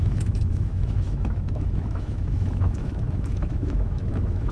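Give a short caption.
A car driving.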